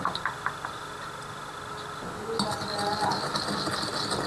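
Metal spoon stirring oil and powdered seasoning in a ceramic bowl: faint scraping with light clinks, starting a little over halfway in, after a few small ticks near the start.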